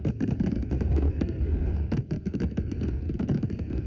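Fireworks going off: a dense, rapid run of sharp pops and crackles over a deep rumble.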